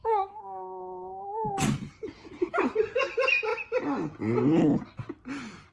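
A four-month-old Bernese mountain dog puppy vocalizing at close range. It starts with a high whine, then about one and a half seconds in comes a louder run of rough, rising and falling play grumbles and yowls. One more short call follows near the end.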